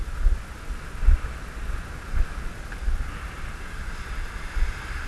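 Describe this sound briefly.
Wind buffeting the microphone of a camera on a moving bicycle.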